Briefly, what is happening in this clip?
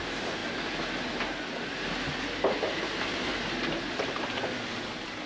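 Lifted Jeep on 37-inch tyres driving slowly: engine running steadily and tyres crunching over rocky ground.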